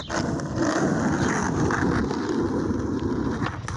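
Skateboard wheels rolling over rough asphalt, a steady rumble. Sharp clacks come at the start as the board goes down, and again near the end as the tail pops for an ollie up onto a concrete curb and the board knocks against it.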